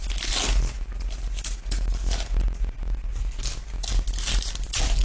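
Plastic wrapper of a pack of football trading cards crinkling as hands tear it open, in separate crackling bursts, the loudest at the start, about half a second in and around four and a half seconds in.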